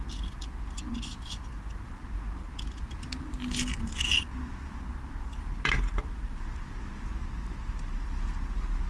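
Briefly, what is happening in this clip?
Small metal clicks and light scrapes from an early-1960s Soviet Leningrad petrol pocket lighter being handled, its insert slid in and out of the case.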